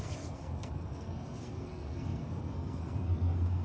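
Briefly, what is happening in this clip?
A steady low rumble with a few faint clicks over it.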